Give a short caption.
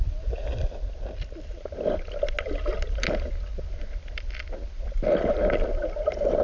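Muffled underwater sound of lake water moving against a submerged camera: a steady low rumble with bubbling and scattered clicks as a mute swan cygnet paddles at the surface.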